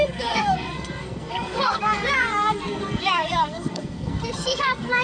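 Young children's voices chattering and calling out as they play.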